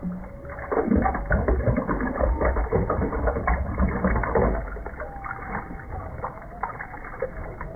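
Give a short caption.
A border terrier snapping and lapping at a jet of water from a garden hose.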